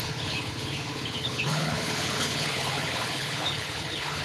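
A motor engine running steadily with a low hum, a little louder from about one and a half seconds in.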